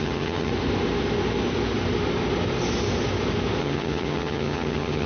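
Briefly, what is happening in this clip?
Steady hum of a Taipei Metro Wenhu line train standing at the platform.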